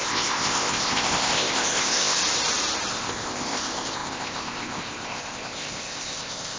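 A car passing on a wet road: tyre hiss that swells to its loudest about one and a half to two and a half seconds in, with a low engine hum beneath, then slowly fades.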